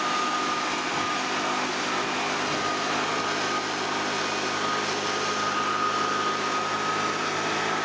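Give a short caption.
Makita Numazu (Rabbit) FL-H7500 engine-powered leaf blower running steadily, its engine note carrying a high steady whine over the rush of air from the nozzle.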